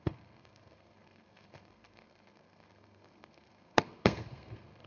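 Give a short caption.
Aerial firework shells bursting high overhead.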